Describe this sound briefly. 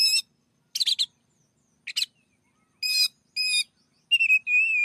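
Caged Oriental magpie-robin singing loudly in bursts of clear whistled phrases and rapid chattering notes, with short pauses between phrases.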